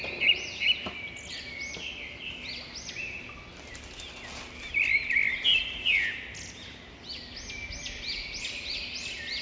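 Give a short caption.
Birds chirping in bursts of quick, high notes, several times over, with a few faint clicks and rustles in between.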